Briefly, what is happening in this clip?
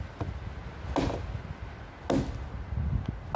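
Hatchet chopping into a fallen branch.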